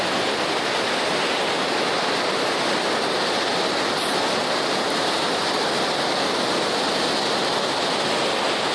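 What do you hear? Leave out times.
Steady, even rush of ocean surf breaking on a rocky shore.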